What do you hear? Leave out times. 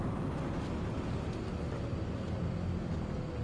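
Road traffic.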